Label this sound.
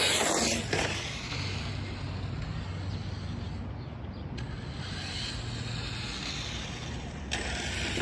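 RC truck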